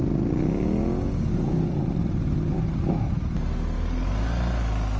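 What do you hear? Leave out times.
Motorcycle engines running at low speed as the bikes roll in, the engine note rising and falling a few times.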